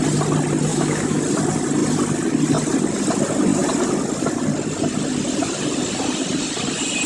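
Rice packaging machinery running: a loud, steady mechanical noise with a low hum that fades out about three seconds in, and high steady tones coming in near the end.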